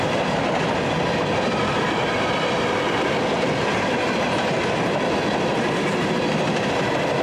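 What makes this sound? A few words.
freight train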